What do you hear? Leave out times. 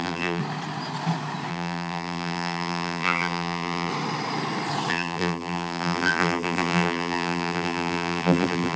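John Deere W650 combine harvester running steadily at work.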